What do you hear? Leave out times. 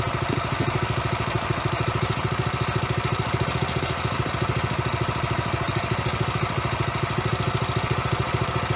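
Harbor Freight Predator 212 single-cylinder four-stroke engine running steadily, holding one speed throughout.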